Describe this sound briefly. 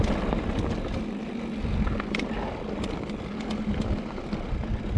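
Wind buffeting the microphone while riding along a rough trail, with steady rolling noise and frequent small knocks and rattles.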